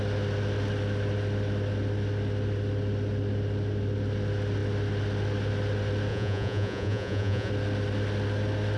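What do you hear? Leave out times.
Claas Arion 530 tractor with its Krone EasyCut F 320 front disc mower running steadily while cutting grass.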